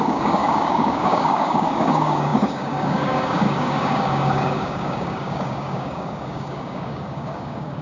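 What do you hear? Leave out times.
Diesel locomotive horn sounding as the train approaches.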